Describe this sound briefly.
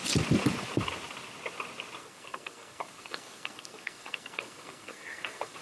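A cat batting at and biting a dangled wristwatch strap.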